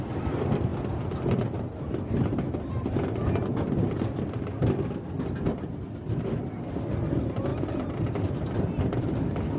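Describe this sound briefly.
Tilt-A-Whirl ride running at speed: a steady rumble and clatter from the spinning car and its platform.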